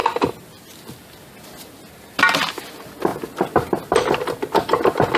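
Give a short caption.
Rapid metallic clicking and rattling from the gear shafts of a Honda S40 five-speed manual transmission being worked by hand in its case. A few light clicks come first.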